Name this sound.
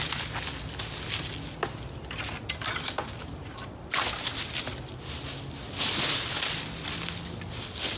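leaf litter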